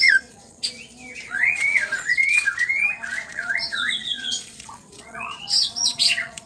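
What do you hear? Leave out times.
White-rumped shama calling in bursts of quick chirps, rattles and harsh squawks.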